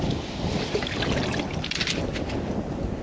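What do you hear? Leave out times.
Wind buffeting the microphone on open ice, a steady low rumble.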